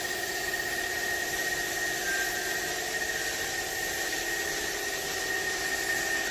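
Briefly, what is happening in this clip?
Steady mechanical hum like an engine idling, with a constant high whine over it, unchanging throughout.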